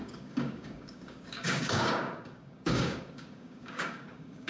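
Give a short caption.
A run of knocks and bumps from gear being handled and set down.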